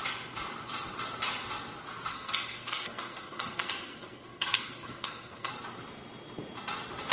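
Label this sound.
clank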